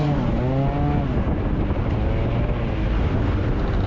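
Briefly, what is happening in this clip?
Scooter engine running under way, its pitch repeatedly rising and falling as the throttle is opened and closed, with wind rushing over the microphone.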